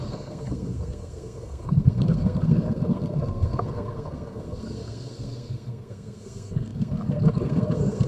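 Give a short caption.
Scuba diver breathing through a regulator underwater.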